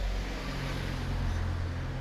Ascolto il tuo cuore, città. I listen to your heart, city. Several chapters **SCROLL DOWN FOR ALL RECORDINGS** - Ferragosto noon bells in the time of COVID19 Soundwalk
Ferragosto noon bells in the time of COVID19" Soundwalk
Chapter CLXXXI of Ascolto il tuo cuore, città. I listen to your heart, city
Sunday, August 15th, 2021, San Salvario district Turin, walking to Corso Vittorio Emanuele II and back, crossing Piazza Madama Cristina market. More than one year and five months after emergency disposition due to the epidemic of COVID19.
Start at 11:46 a.m. end at 00:33 p.m. duration of recording 37’27”
The entire path is associated with a synchronized GPS track recorded in the (kmz, kml, gpx) files downloadable here: